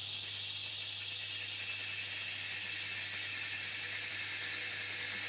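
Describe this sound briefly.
Hand-held scraping tool cutting the rim of a spinning plywood bandsaw wheel, a steady hiss over the low hum of the washing-machine motor that drives it. The wheel is being turned down to match the other wheel's diameter and given a crown.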